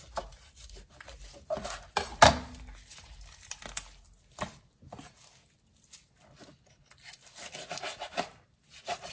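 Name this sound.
mortar and pestle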